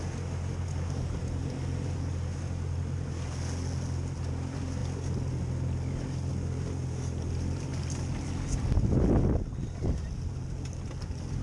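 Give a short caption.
Boat's outboard motor running steadily, with some wind on the microphone.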